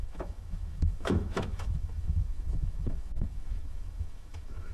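Hands working a loosened halogen low-beam bulb out of a truck's headlight housing: scattered plastic clicks and knocks, with a low rumble of handling noise underneath.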